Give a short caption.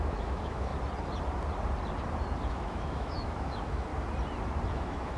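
Distant jet noise from an Airbus A319-111's CFM56 engines at takeoff thrust: a steady, deep rumble with no rise or fall. Small birds chirp briefly over it throughout.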